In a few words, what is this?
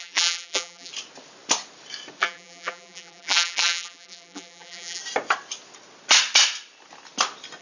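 nail gun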